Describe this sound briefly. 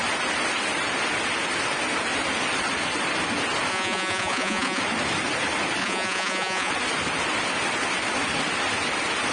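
Heavy rain falling on gravel and water-logged ground: a dense, steady hiss of drops that keeps an even level throughout.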